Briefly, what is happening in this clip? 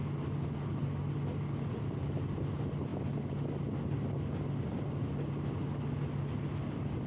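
Passenger train running along the track, heard from a carriage window: steady rumble and rail noise.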